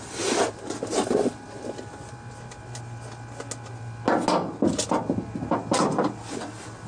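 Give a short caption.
Distributor being worked by hand into its bore on a Suzuki Carry engine, twisted back and forth so its drive will engage: scattered clicks, knocks and scraping of metal and plastic parts.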